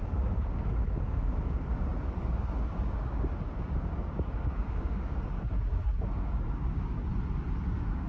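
Steady wind and road noise of a car driving along a road, heard from inside the car, with a heavy low rumble.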